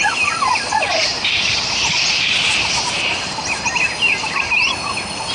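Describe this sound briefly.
Forest birds chirping and calling in many short, quick notes.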